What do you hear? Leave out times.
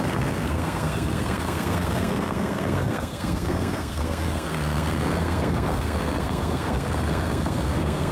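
Quadcopter drone's electric motors and propellers running right next to the microphone, a steady buzzing whine over a rush of air.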